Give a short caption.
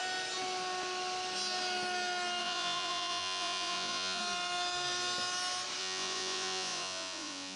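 A high-speed electric power tool motor running steadily with a high whine.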